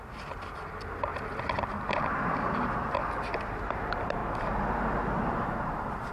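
A passing vehicle: a broad road noise that swells to a peak about four to five seconds in and then fades. Several light clicks and taps of hands and tools on parts in the engine bay sound over it, mostly in the first half.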